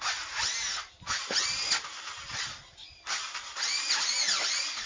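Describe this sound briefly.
Electric motor and gear drivetrain of an RC crawler whining as the motor is revved in a string of short bursts, each rising and falling in pitch.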